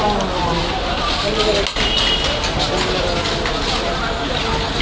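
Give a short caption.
Background chatter of several voices over steady street noise, broken by a few sharp clicks.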